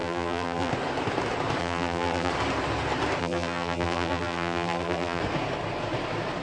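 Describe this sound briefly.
Model railway trains running on the layout's track.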